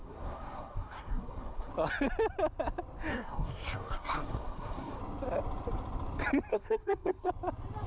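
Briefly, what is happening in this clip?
Motorcycle engine running and wind noise on the mic while riding at steady speed.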